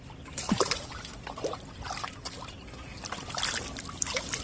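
A hooked tilapia splashing at the water's surface as it is drawn in on the line: a run of irregular splashes and drips, the loudest just under a second in.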